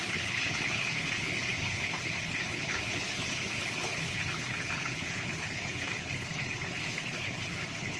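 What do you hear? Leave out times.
Flour-dusted fish pieces sizzling in hot oil in a wok.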